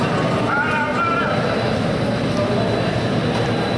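A steady rumble from a Boeing 767 airliner's jet engines as it taxis in, muffled by the window glass, under indistinct voices in a crowded space.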